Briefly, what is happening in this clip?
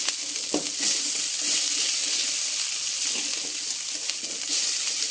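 Ground shallot, garlic and pepper paste sizzling in hot oil in a stainless steel wok as it is sautéed, with a steady hiss. A metal spatula scrapes and taps against the wok at irregular moments as it is stirred.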